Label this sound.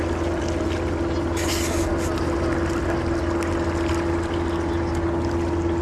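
boat engine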